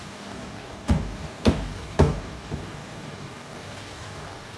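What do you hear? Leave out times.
Heavy rain falling steadily, broken by loud, sharp knocks.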